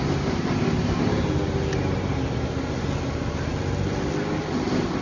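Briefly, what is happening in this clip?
An engine running steadily, a continuous low hum with no clear change in speed.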